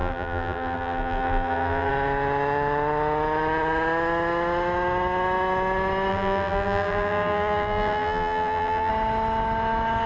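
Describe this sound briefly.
Small two-stroke engine of a Goped gas scooter under way.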